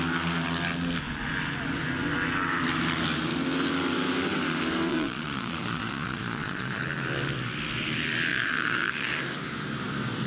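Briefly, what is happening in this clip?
Several supermoto racing motorcycles passing at race pace, their engines revving up and down through the gears. The pitch climbs and drops repeatedly as the bikes accelerate out of corners and brake into them.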